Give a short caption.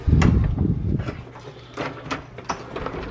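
Camera handling noise as the camera is moved about.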